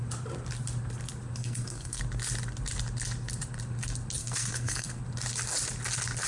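Foil wrapper of a football trading-card pack crinkling and tearing as it is opened, the loudest crinkles about four and a half seconds in and again over the last couple of seconds. A steady low hum runs underneath.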